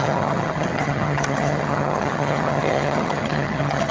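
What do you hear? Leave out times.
Skateboard wheels rolling on the concrete walls of a skate bowl, a steady rumble broken by several sharp clacks of the board and trucks.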